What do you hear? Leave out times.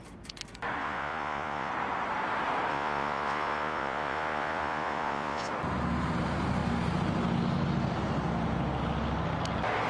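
Steady street traffic noise from passing cars.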